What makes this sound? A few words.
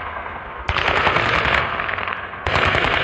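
machine gun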